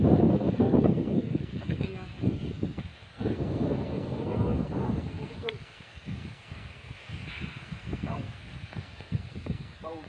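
Wind rumbling on a phone microphone and rustling tall grass, loudest in the first half, with people's voices calling briefly near the end.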